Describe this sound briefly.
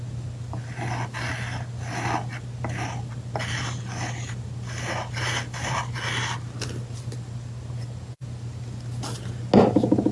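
Paintbrush strokes on a wooden cutout.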